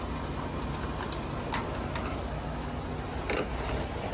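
Steady low rumble of an idling diesel truck engine, with a few brief light clicks and taps over it.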